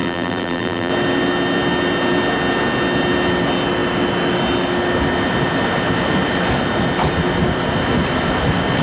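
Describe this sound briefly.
Electric trains standing at a station platform, their onboard auxiliary machinery (air-conditioning units and blowers) giving a steady whirring hum with a low drone and high steady whines.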